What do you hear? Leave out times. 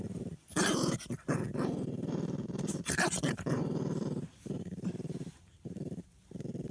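Dog growling in a run of long, low growls broken by short pauses, with a few louder flare-ups, as it guards a sock that a hand is reaching for.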